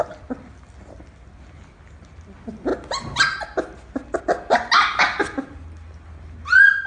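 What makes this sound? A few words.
puppy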